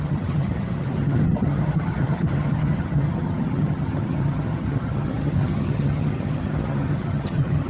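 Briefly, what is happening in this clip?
Wind buffeting the microphone in irregular low gusts.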